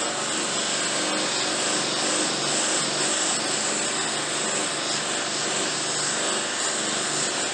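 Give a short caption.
Multi-wheel pipe buffing machine running, a dyed briar pipe bowl held against its spinning felt wheels: a steady whirring rush.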